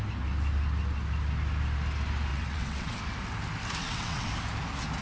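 Road traffic passing on the street: a steady low rumble, with a stretch of hiss a little after three and a half seconds in and a short sharp sound near the end.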